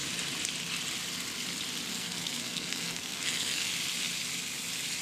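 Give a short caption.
Onion wedges sizzling in oil in a nonstick frying pan, stirred with a wooden spatula.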